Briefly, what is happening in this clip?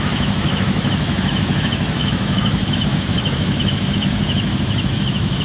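Crickets chirping in a steady, rapid pulse, over a constant low rumble.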